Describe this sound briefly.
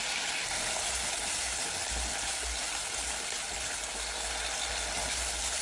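Coconut milk boiling and sizzling hard in a pot as it cooks down toward coconut oil, the oil not yet separated.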